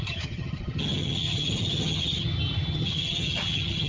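An engine running loud and steady, growing louder about a second in.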